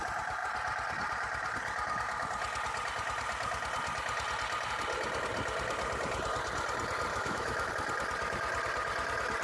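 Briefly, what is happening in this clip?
Mini tractor's engine running steadily as the tractor drives along the crop rows pulling a spray boom.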